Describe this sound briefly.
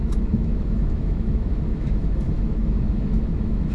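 Steady low rumble of an Airbus A321neo's cabin, engine and airframe noise heard from a window seat on the ground before takeoff, holding an even level with no spool-up.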